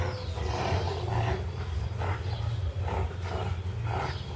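Doberman puppies growling while they play tug-of-war, a run of short rough growls about two a second, over a steady low hum.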